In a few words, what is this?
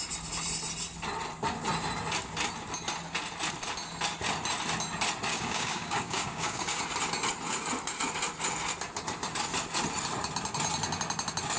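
hydraulic breaker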